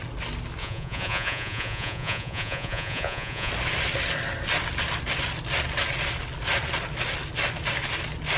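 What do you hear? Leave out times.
Clear plastic disposable gloves crinkling as hands squeeze and pack cooked rice into a ball over a wooden bowl.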